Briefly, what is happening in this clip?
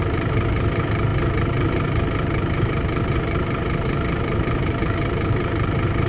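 Scania DC9-16-230 nine-litre five-cylinder diesel engine of a Scania K230UB bus running steadily at an even speed, with no revving up or down.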